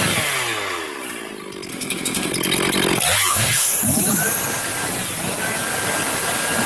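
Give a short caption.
Stihl MS 460 Magnum two-stroke chainsaw idling with a rapid even beat.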